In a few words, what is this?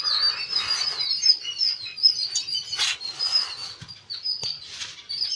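bird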